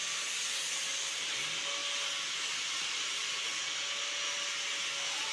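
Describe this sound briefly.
Workshop machinery running: a steady, even hiss with a faint steady hum beneath it that holds unchanged throughout.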